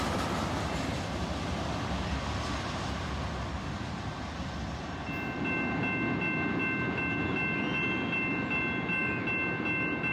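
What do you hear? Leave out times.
Covered-hopper freight cars rolling by on the rails with wheel clatter.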